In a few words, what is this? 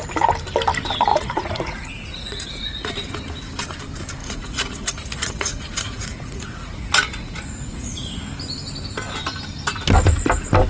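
water pouring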